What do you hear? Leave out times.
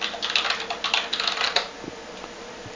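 Typing on a computer keyboard.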